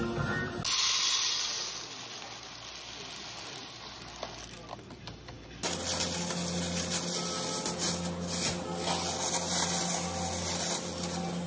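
Crinkling plastic as a bagged sleeve of clear plastic cups is handled and the stack is set on the shelf, over a steady low electrical hum. Before that, a loud hissing noise starts about a second in and fades away over several seconds.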